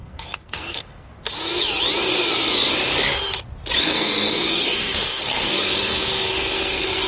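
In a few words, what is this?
power drill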